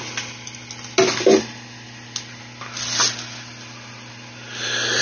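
Light clicks and knocks of hands handling loose wiring and a circuit board inside the plastic case of an electric fence charger, with two louder knocks about one and a half seconds in, over a steady low hum.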